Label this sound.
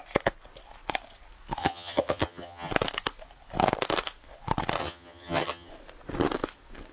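chewing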